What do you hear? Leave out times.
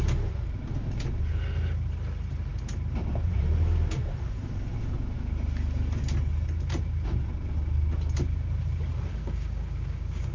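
Motorboat's inboard engine running steadily under way, a low hum with a few faint ticks over it.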